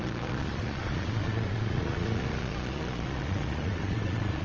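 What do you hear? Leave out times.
Vehicle engine running steadily as it drives slowly along a gravel track, a continuous low drone with road noise over it.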